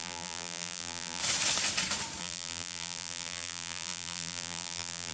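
Forest background sound: a high hiss that swells through the middle, scattered crackles and a faint steady tone.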